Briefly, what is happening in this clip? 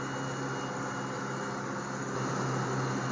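John Deere tractor engine running steadily under way, heard from the cab.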